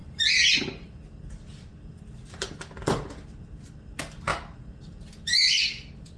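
Seasoning shaken from a container over a bowl of chicken thighs: two short rattling bursts about five seconds apart. In between come several sharp knocks of containers set down on the counter.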